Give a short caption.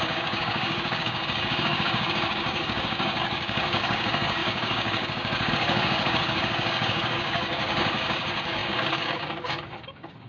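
Robin 5 hp single-cylinder engine powering a small fishing boat, running loud and steady.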